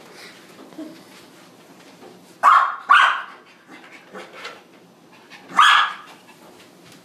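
Puppy barking: two quick barks about three seconds in, then a single bark about six seconds in.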